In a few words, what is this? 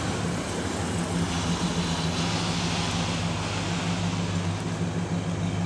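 car engine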